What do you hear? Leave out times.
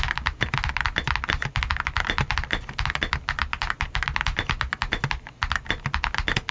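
Fast continuous typing on a stock Tiger Lite mechanical keyboard with a clear case, Akko CS Vintage White linear switches and MT3 /dev/tty keycaps: a dense run of keystroke clacks.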